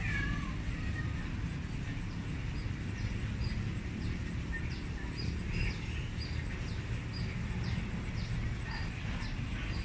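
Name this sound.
cat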